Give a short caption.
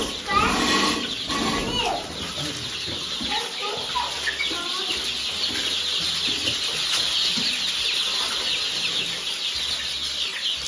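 A large flock of young pullets calling continuously, a dense chorus of high-pitched peeps and clucks.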